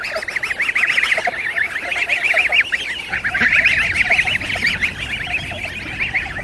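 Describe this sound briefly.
A flock of geese honking.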